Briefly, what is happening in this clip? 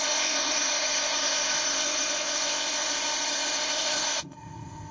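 An electric mini food chopper's motor whining loudly as it purées boiled whole tomatoes. It runs in two long pulses.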